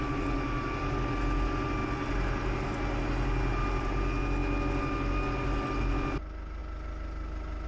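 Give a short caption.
A Deutz-Fahr Agroplus 85 tractor's diesel engine runs steadily. Its pitch and loudness jump abruptly several times. Between these jumps there is a noisier stretch with a couple of sharp clicks.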